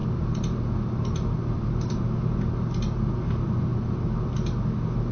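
Computer mouse clicking about six times at irregular intervals, several clicks heard as a quick double tick of press and release, over a steady low hum.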